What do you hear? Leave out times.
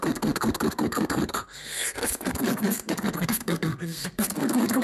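Solo beatboxing into a microphone: rapid mouth-made percussive hits mixed with pitched vocal sounds, broken by a few short pauses.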